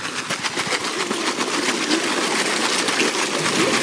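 A packed crowd of carp gulping at the water's surface with open mouths: a dense, rapid patter of wet clicks, pops and small splashes that grows a little louder.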